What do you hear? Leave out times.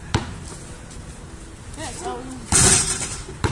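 A basketball bouncing on an asphalt driveway.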